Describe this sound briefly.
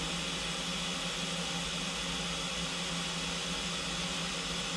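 Sumitomo WEZ indexable-insert end mill with AOET inserts milling on a Swiss-type automatic lathe. The cut gives a steady, low-pitched machining sound with a hum that holds level throughout, and the cut is not free of vibration.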